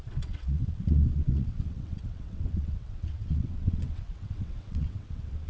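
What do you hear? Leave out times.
Wind buffeting the microphone in uneven gusts, with scattered faint clicks of steel wire and pliers as a wire spiral is bent by hand.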